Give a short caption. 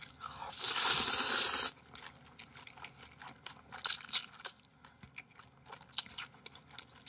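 Close-miked eating of Jjapaghetti black-bean instant noodles.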